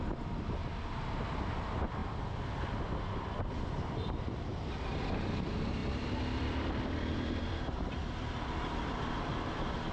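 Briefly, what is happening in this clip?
Motorcycle engine running while riding along, with wind and road noise.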